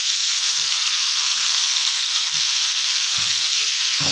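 Minced-meat patties frying in hot oil in a shallow pan: a steady, loud sizzle.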